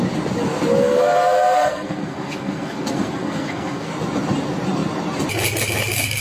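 Steady rumble and clatter of a moving train car, with a brief whistle sounding about half a second in. Near the end the sound switches to a steady hum with a high tone.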